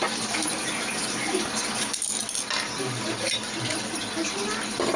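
Plastic lens and housing parts of an Axis 216FD security camera being handled during teardown: scattered light clicks and rattles, with a sharper knock near the end.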